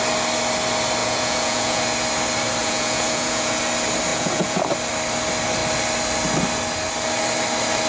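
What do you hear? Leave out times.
Bee vacuum's motor running steadily, a constant whine with rushing air, as bees are drawn off the comb.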